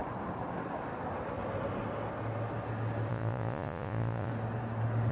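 Wind rush and road noise from riding a Nikola+ electric unicycle at speed along a city street, with a steady low hum underneath and car traffic passing alongside.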